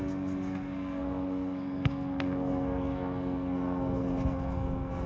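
A steady mechanical drone with a held, engine-like hum, broken by a few sharp knocks, the loudest a little over one and a half seconds in.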